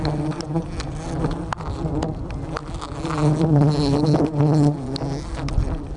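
A swarm of disturbed honeybees buzzing close around the microphone: a dense, wavering drone that swells in the middle, with a few sharp clicks among it.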